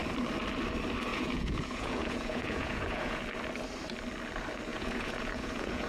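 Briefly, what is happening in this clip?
Mountain bike rolling along dirt singletrack: steady tyre rumble with the bike rattling over the rough ground. A few sharp knocks over bumps.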